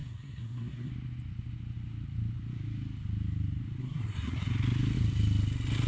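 Royal Enfield Himalayan's single-cylinder engine running as the bike is ridden slowly. A hiss builds from about halfway through as the engine note rises a little.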